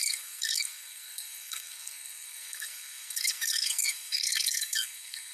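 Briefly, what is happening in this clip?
Plastic mayonnaise sachet being squeezed and mayonnaise smeared over raw chicken skin with a silicone brush: crinkly, squelchy crackles coming in three bursts.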